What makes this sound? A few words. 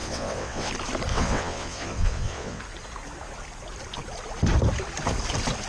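kayak paddling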